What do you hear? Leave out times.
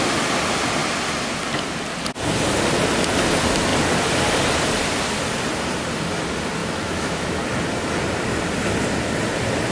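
Breaking ocean surf: a steady wash of noise that slowly swells and eases.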